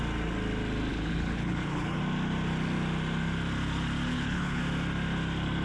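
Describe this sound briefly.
A vehicle's engine running steadily while driving, with a constant hum and road noise.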